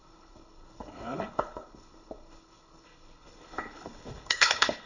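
A metal utensil clinking and scraping against a glass dish as squid rings are stirred in sauce, starting faintly about four seconds in and loudest just before the end.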